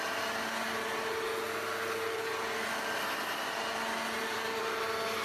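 Hoover Junior U1104 upright vacuum cleaner running steadily: an even motor hum over a rush of air.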